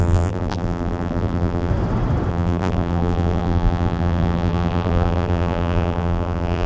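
Freight train cars rolling slowly past, a steady low rumble with a few scattered clicks.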